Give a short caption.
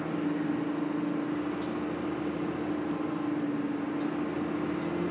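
Bus engine and running noise heard from the passenger saloon: a steady droning hum with light rattles.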